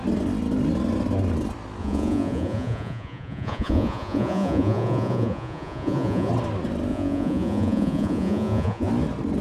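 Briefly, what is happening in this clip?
Beta 300 two-stroke enduro motorcycle engine revving up and down over and over as it is ridden along a trail.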